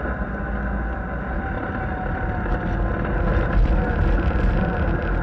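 Side-by-side UTV engine running at a steady drone while driving over a gravel trail, with tyre and stone noise underneath. About four seconds in there is a loud thump followed by a few knocks as the vehicle goes over bumps.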